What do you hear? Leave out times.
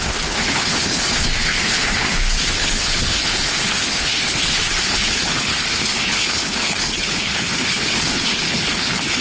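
Steak, bell pepper strips and cherry tomatoes frying in a stone-coated frying pan: a steady sizzle of fat and juices.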